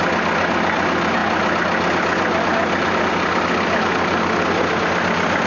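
Gas-start diesel power unit of an antique sawmill running steadily at an even speed.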